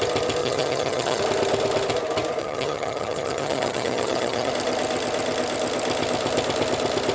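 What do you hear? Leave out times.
Electric sewing machine stitching quilting lines through layered fabric, running steadily with a rapid, even rhythm of needle strokes over a motor whine.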